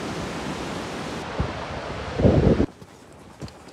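A mountain river rushing over rocks: a steady, even hiss of water, with a brief low rumble of wind on the microphone about two and a half seconds in. About three seconds in the water sound cuts off abruptly, leaving quieter outdoor sound with a few faint footsteps on a dirt path.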